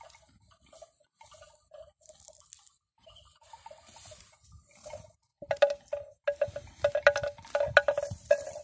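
A bell hanging from a water buffalo's neck, clanking irregularly on one ringing note as the animal grazes and moves. It is faint at first and turns loud and rapid about five and a half seconds in.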